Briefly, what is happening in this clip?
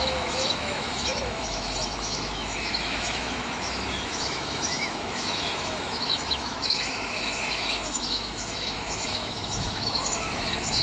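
Small songbirds chirping over and over, short high notes repeating irregularly against a steady outdoor background hiss.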